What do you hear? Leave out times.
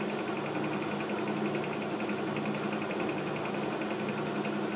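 Logan metal lathe running with a steady gear hum, its carbide tool taking an interrupted cut on the worm feed shaft.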